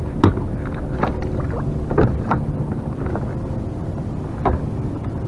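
Steady low wind and water noise around a fishing kayak, with a handful of sharp knocks and clicks from gear being handled on board; the loudest comes about half a second in.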